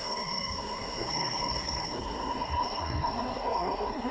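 FORSUN FS1630ATC automatic-tool-change CNC router running: a steady high-pitched whine made of several held tones over a low rumble, with a sharp click right at the start.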